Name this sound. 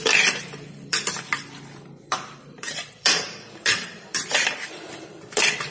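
spoon and bowl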